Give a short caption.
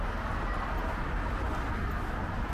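Town street ambience: steady rumble of road traffic with a continuous low hiss.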